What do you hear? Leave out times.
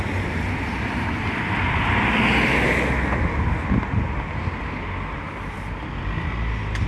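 Street traffic: a car drives past.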